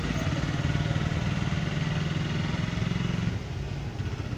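A motor engine running steadily with a low hum, which cuts off about three and a half seconds in.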